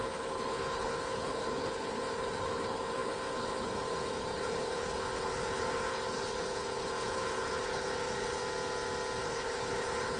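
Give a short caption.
ZMR250 mini quadcopter's Sunnysky 2204 brushless motors and propellers whining, heard through the onboard camera. The pitch wavers up and down with throttle changes.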